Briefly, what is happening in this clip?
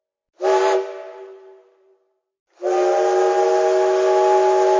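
Steam whistle blowing a chord of several steady notes over a hiss of steam.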